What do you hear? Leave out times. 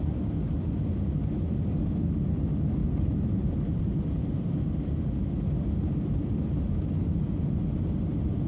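Airliner cabin noise heard from a window seat: a steady low rumble of jet engines and rushing air during the approach to landing, with no bumps or changes.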